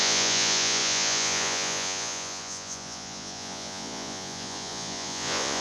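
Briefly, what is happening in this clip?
Storm surf breaking and washing up a pebble beach as a steady, rushing roar.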